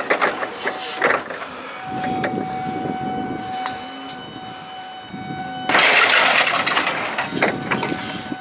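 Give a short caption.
Forklift on the move.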